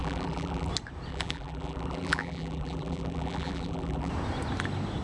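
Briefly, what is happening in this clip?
Steady outdoor background hiss with faint bird chirps and a few short, sharp clicks scattered through it.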